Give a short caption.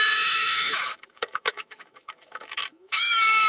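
Bosch jigsaw running with a steady motor whine as it saws a 45-degree bevel into the edge of a wooden circle.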